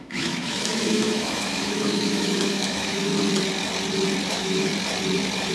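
Remote-control stunt car's small electric motors whirring steadily as it drives across a wooden floor, starting after a brief gap at the very beginning.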